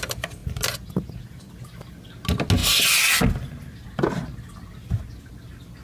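Scattered clicks and knocks as the lid of a resin rock hide in a reptile enclosure is handled and lifted off. About two and a half seconds in there is a brief, loud, hiss-like rush of noise.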